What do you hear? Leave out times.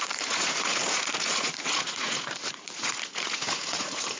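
Plastic and paper packaging crinkling and rustling as it is handled and opened, with occasional sharp clicks.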